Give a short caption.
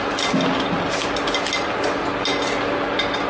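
Light clicks and a few small knocks of bicycle cable parts and tools being handled on the workbench.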